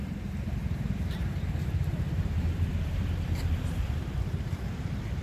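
Low, unsteady rumble of wind buffeting a handheld phone's microphone outdoors, with a few faint ticks.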